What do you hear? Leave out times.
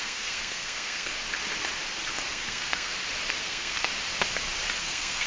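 Steady outdoor hiss with scattered faint ticks.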